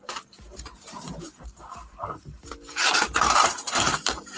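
Plastic wrapping on packs of canvas panels crinkling and rustling as they are handled, with light clicks and taps. The loudest crinkling comes about three seconds in and lasts about a second.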